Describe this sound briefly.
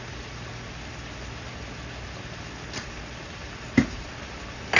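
Salt being shaken over a frying pan of tofu and spinach: a few single clicks.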